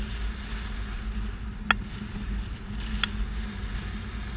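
Low, steady rumble of an SUV driving slowly with a loaded hitch-mounted bike rack, heard from close behind the hitch, with two light clicks a little over a second apart.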